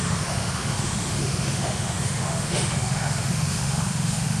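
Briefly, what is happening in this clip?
A steady low rumble under faint, indistinct background sounds.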